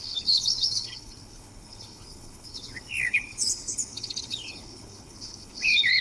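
Songbirds singing: short phrases of chirps and trills every couple of seconds, loudest near the start and again near the end.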